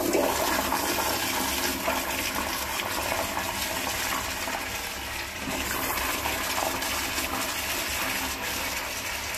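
Crane Plumbing Whirlton toilet flushing: water rushing down the bowl, then running in as the bowl refills, growing quieter near the end.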